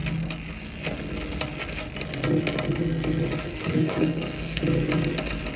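Large conventional trolling reel being worked as line is spooled on: its ratchet clicking rapidly, with an on-and-off low whirr from the gears.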